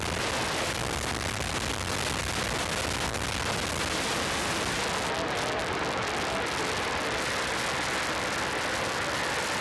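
Dirt late model race cars at full throttle as the pack races around a dirt oval: many V8 engines running together in one loud, continuous mass of engine noise with shifting pitches.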